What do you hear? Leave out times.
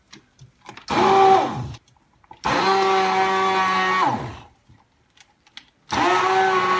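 Handheld immersion (stick) blender blending cucumber pieces in lemon juice in a tall beaker.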